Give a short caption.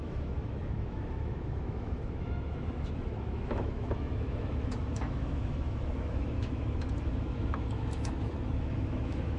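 Steel transport chain clinking and rattling against a cable reel as it is hooked on and tightened with a ratchet chain binder.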